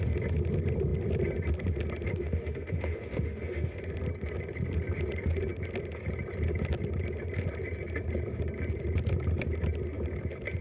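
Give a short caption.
Mountain bike ridden at low speed over a wet, rough forest trail: continuous rumble and rattle of tyres and frame over the ground, mixed with wind noise on an action-camera microphone.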